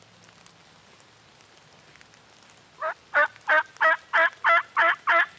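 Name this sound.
turkey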